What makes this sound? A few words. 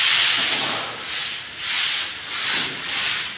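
paint roller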